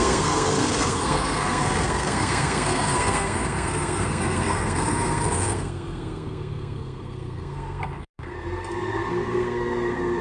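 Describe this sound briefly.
Diesel engines of a JCB backhoe loader and a combine harvester running, with the backhoe pulling the mud-stuck harvester on a tow rope. The sound is a continuous heavy engine rumble that changes abruptly in level several times.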